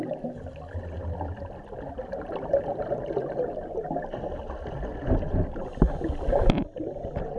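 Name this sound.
scuba bubbles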